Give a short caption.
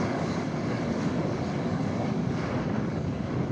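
Boeing 737-800's CFM56-7B turbofan engines spooling up for take-off.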